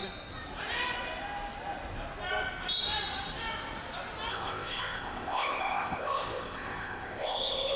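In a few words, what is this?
whistle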